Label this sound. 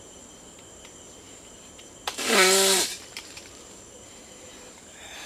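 human voice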